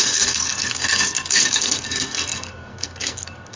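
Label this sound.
Lego bricks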